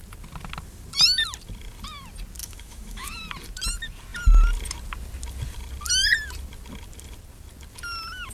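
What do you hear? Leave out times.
Three-week-old Siamese kittens mewing: about ten short, high, arching cries spread out with pauses between them.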